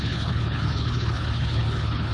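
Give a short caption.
An engine running steadily.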